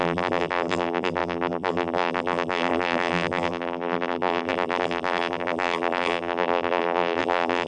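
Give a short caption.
Express train's passenger coach running at speed, heard from the doorway: a continuous rumble and rush of wheels on rail.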